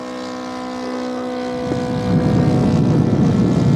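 Radio-controlled model airplane in flight, its motor and propeller droning on a steady pitch. About two seconds in, a louder, rough low rushing noise takes over.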